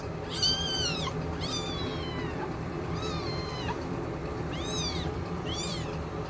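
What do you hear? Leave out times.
Two-week-old kittens mewing while they nurse and squabble at the teats: about eight short, high-pitched, rising-and-falling mews.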